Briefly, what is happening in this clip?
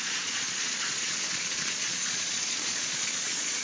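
Plarail Advance battery toy trains and an N-gauge model train running on their tracks.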